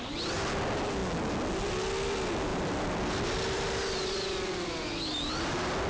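FPV racing quadcopter's electric motors and propellers whining over a rush of wind noise. The pitch dips briefly just after the start, then swoops up and down continuously as the throttle changes.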